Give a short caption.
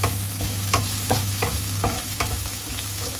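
Chopped onion, ginger and garlic sizzling in oil in a frying pan, with a wooden spatula clicking and scraping against the pan as it stirs.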